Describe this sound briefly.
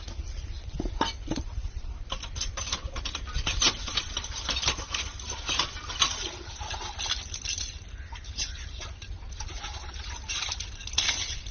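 Irregular clinks, scrapes and knocks of utensils against pots and dishes while cooking.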